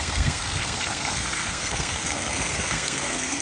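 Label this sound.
water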